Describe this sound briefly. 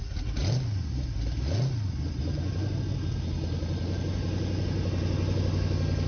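GM LS V8 on an engine run stand, running through short open upright exhaust pipes.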